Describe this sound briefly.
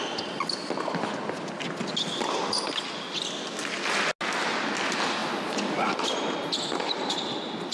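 Indoor hard-court tennis play: the ball struck by rackets and bouncing on the court, with short high sneaker squeaks, over the steady noise of a crowd in a large hall.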